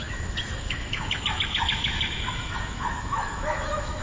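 Birds chirping outdoors: a quick run of about eight repeated high chirps starting about a second in, followed by several lower, shorter calls.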